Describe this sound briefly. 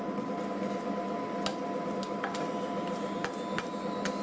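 Induction hob running with a steady hum and fan noise, which the cook calls very noisy, and a faint high whine rising slowly in pitch. Over it, a few light clicks as a plastic spatula touches the non-stick frying pan.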